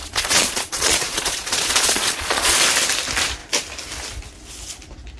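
Rustling and crinkling as folded suit fabric is handled and unfolded, with many small clicks and one sharp tick a little past the middle, growing fainter near the end.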